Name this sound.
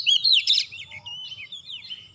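magpie-robin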